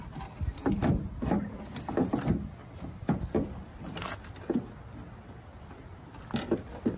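Plastic tail-light housing of a Dodge Ram pickup being handled and fitted back against the truck body: an irregular string of light knocks and clicks with some rubbing, easing off briefly in the later part before a couple more clicks.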